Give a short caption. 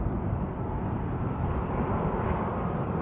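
Jet airliner engines on final approach.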